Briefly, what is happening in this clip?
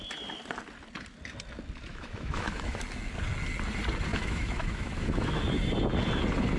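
Downhill mountain bike descending a dirt trail, heard from a helmet camera.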